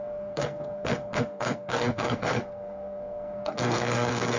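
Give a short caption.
Household 100V AC arc (stick) welder striking an arc: about eight short crackling bursts as the electrode sparks against the plate.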